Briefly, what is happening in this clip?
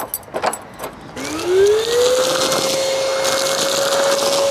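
Keys clicking and rattling at a door lock.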